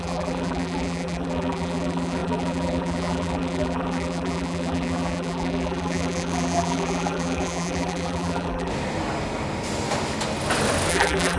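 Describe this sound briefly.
Steady hum of a Kawasaki C151 metro train standing at a station with its doors open.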